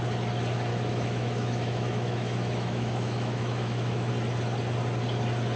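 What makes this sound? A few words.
aquarium bubbler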